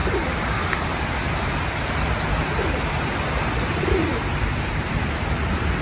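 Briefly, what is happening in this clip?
Feral pigeons cooing softly several times over a steady low rumble.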